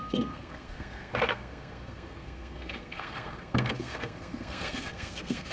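A paper towel scrubbing the face of a new metal brake rotor with acetone to clean off the packaging's oil residue, with a few knocks and clunks as the rotor is handled on the concrete floor, then a steady rubbing from about four and a half seconds in.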